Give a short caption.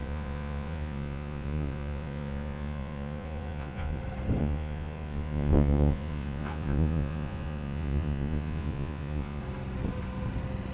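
Komatsu PC10-7 mini excavator's 18 hp diesel running steadily as the boom, arm and bucket are worked hydraulically.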